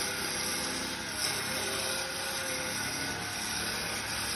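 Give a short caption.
Wood lathe running steadily as a turning tool is held against the spinning wooden furniture-leg blank.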